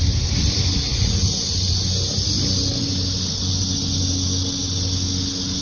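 A chorus of cicadas droning steadily and loudly, an unbroken high, hissing buzz. A low steady hum runs underneath.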